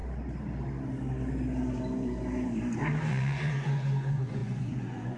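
Street traffic: a motor vehicle's engine running close by with a low rumble. Its note steps up and grows louder about two and a half seconds in.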